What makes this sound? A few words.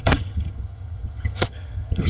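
airsoft gun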